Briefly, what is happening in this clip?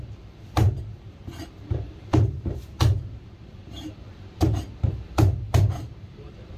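Chinese cleaver chopping marinated goose on a cutting board.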